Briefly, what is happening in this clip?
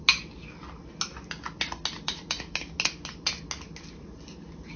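Kitchen cookware and utensils clinking and knocking.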